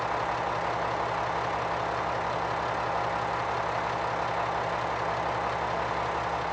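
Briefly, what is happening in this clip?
Diesel railcar engine running as the train goes by.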